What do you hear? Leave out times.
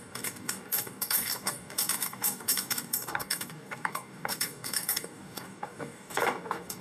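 Small metal clicks and clinks of steel scroll legs, bolts and nuts being handled and fitted against a square steel tube post.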